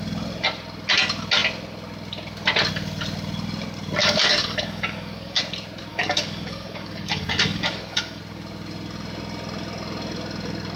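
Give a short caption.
Backhoe engine running steadily under load while its bucket presses into a brush pile.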